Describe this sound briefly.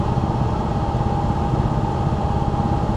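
Air conditioner's indoor air handler running steadily: the blower and air rushing through the evaporator coil cabinet, with a constant whine over a low rumble.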